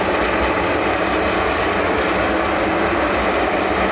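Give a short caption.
Boeing 747-400 jumbo jet's engines running steadily at idle on the ground, an even rushing noise that does not change.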